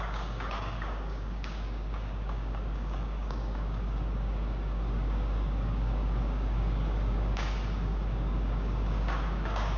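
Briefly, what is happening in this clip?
Table tennis ball knocking sharply off the bats and the table in quick rallies, clusters of clicks with pauses between points, over a steady low hum.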